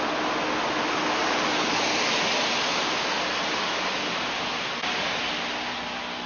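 A car driving through a road tunnel: a long swelling and fading rush of tyre and engine noise, loudest about one and a half to two and a half seconds in. Under it a slide didgeridoo drones steadily, coming through more clearly again near the end.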